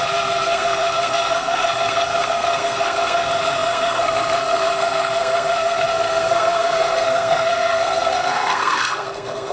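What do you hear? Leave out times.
End mill in a milling machine cutting the aluminium main bearing bosses of a Porsche 911 engine case, tapering them, with a steady high whine.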